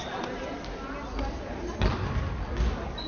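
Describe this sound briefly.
Indoor football being played on a hard sports-hall floor: the ball is kicked and bounces.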